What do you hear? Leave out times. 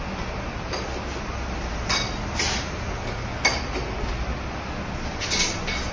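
Manual metal lathe running with a steady low hum, with a handful of light metallic clinks and ticks from the tool post and carriage.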